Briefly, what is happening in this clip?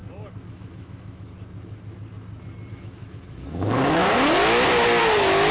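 Ford Mustang GT's 5.0 Coyote V8 idling.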